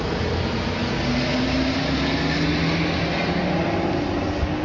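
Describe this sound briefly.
Historic racing car engines running on the circuit: several engine notes overlap, rising and falling in pitch as the cars accelerate and lift.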